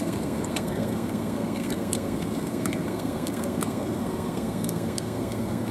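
Cat crunching dry kibble from a plastic tray: scattered sharp crunches, over a steady low engine drone.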